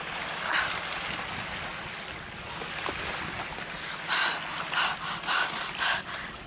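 Wind on the microphone and water noise around a canoe, with a sharp knock about a second in and four short whooshing sounds, about half a second apart, near the end.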